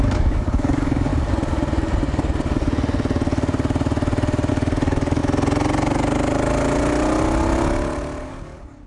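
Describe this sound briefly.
Kawasaki KLR650's single-cylinder four-stroke engine running under way through its aftermarket Lexx exhaust.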